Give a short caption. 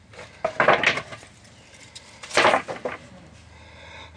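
Weathered pallet-wood boards knocking and clattering as they are handled and set down on concrete.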